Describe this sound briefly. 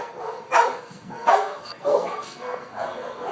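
Dogs barking in concrete shelter kennel runs.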